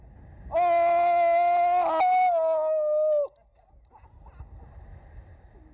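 A person's long, loud scream on the Tarzan swing. It is one high, held yell lasting nearly three seconds that breaks in pitch partway through, sags slightly and then stops abruptly.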